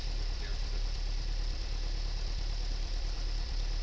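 Cessna 172 Skyhawk's piston engine and propeller running steadily, a constant drone heard from inside the cockpit.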